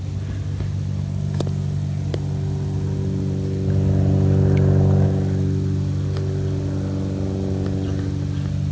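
A steady, low, humming engine or motor runs throughout and grows louder from about three and a half to five seconds in, with a few faint clicks.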